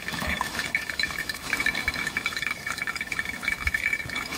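Brewed coffee faintly trickling and dripping from a Flatpack pourover dripper into a glass server below, with scattered small drips, during a slow drawdown through a fine grind.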